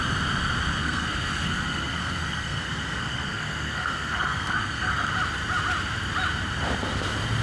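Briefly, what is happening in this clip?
Small portable canister-gas radiant heater burning with a steady hiss and a faint whistle-like hum.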